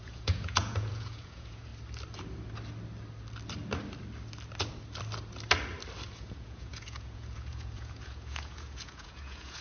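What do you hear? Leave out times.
Hands squeezing, folding and stretching white slime mixed with glitter, giving irregular sticky pops and crackles over a low steady hum.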